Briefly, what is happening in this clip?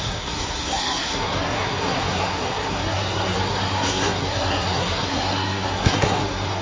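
A motor vehicle's engine running steadily with a low hum.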